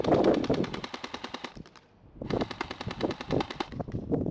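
Jing Gong M733 Commando airsoft electric gun firing full-auto, a fast even rattle of shots. Two long bursts, broken by a short pause about two seconds in.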